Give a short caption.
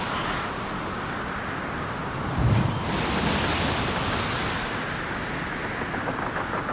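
Storm at sea around a ship.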